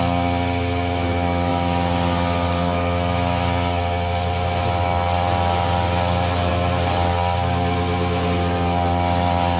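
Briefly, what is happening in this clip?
Sumo backpack brush cutter's two-stroke engine running steadily at cutting speed while trimming grass.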